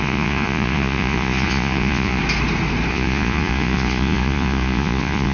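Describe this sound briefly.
Diesel engine of a Maxxi NDR 102L crawler combine harvester running steadily as the machine creeps down loading ramps.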